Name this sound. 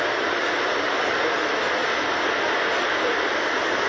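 noise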